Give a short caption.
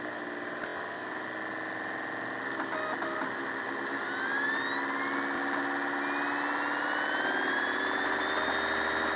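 An old MacBook's fan and spinning drives.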